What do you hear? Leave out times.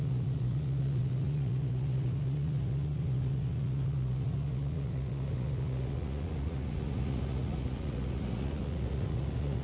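Helicopter in flight heard from inside its cabin.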